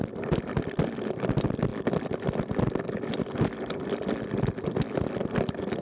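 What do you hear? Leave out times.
A bicycle with a mounted action camera rattling hard over cobblestones: a dense, irregular clatter of knocks and jolts with wind on the microphone.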